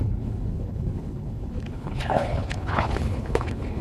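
Footsteps on stony ground, a few steps in the second half, over a low steady rumble.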